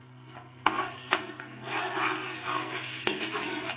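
Steel spoon stirring fried masala paste with freshly added water in a metal pot, for the curry gravy. After a quiet first second the spoon clinks against the pot a few times, then scrapes and stirs unevenly.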